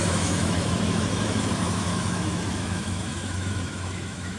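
A road vehicle's engine running with a steady low hum, slowly getting quieter.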